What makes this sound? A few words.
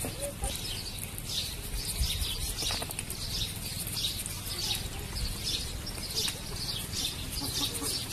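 knife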